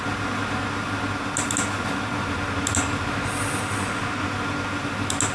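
Computer mouse button clicks: three pairs of short clicks, about one and a half, three and five and a half seconds in, over faint room tone.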